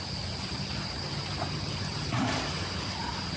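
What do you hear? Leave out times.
Outdoor ambience.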